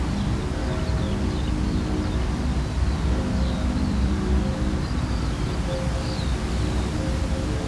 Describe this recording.
distant churchbells, a barrier tape around a small area rattles in the wind. (tech: SD702 2xNT1a)